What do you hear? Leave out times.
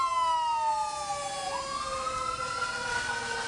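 Fire truck siren wailing. Its pitch falls slowly.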